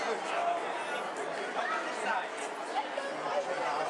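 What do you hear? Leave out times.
A dog barking and yelping a few times over steady crowd chatter.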